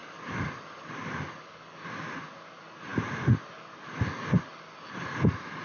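Hair dryer blowing, a steady rushing hiss that swells and fades about once a second, with irregular low thumps of its airflow buffeting the microphone.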